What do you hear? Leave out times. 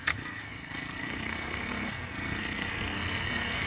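Off-road motorcycle engine running along a rough dirt trail, heard from a mounted action camera, its note rising and falling with the throttle.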